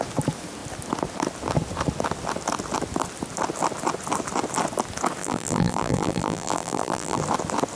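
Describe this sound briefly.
Pet rabbit chewing a stalk of hay close to the microphone.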